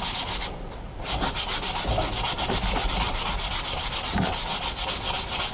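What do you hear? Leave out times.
Hand-sanding a thin metal lawnmower rod with a folded sheet of sandpaper: quick, even back-and-forth rubbing strokes.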